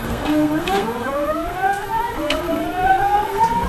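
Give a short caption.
JR East 209 series EMU's GTO-thyristor VVVF inverter and traction motors whining as the train accelerates from a stop, several tones gliding steadily upward together as speed builds. A few short clicks are heard over the rising whine.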